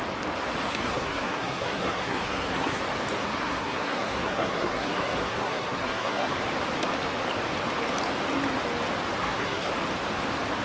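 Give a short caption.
Steady rushing of fast-flowing river floodwater.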